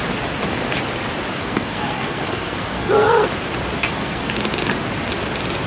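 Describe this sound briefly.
Maine Coon cats with a litter of kittens.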